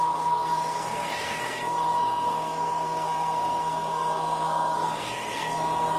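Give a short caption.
Handheld hair dryer running steadily: a rush of blowing air over a steady, high motor whine. The airflow flutters briefly a few times.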